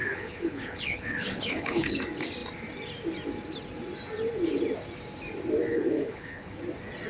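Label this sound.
pigeon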